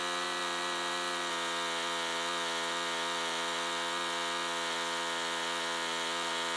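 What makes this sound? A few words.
model engine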